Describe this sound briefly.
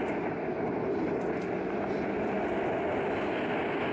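Jetta 1.8T's turbocharged four-cylinder engine pulling hard with road and wind noise, heard from inside the car's cabin as it drives an autocross course.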